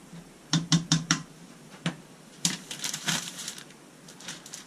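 Four quick clicking taps about half a second in, then a plastic frozen-vegetable bag crinkling and crackling as it is handled, from about two and a half seconds in.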